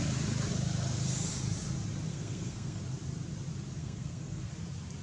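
A motor engine running steadily, slowly fading.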